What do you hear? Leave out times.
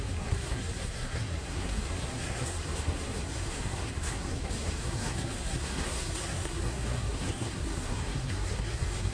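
Norfolk Southern double-stack intermodal train's loaded container well cars rolling past: a steady, loud rumble of steel wheels on rail with a clickety-clack over the joints. Faint thin wheel squeals come and go now and then.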